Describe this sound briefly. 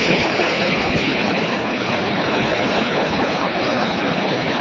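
Steady, even rushing outdoor noise with no distinct events, the kind made by wind or running water.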